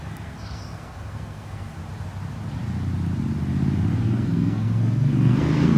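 A motor vehicle engine approaching, growing steadily louder through the second half and loudest near the end as it passes close by.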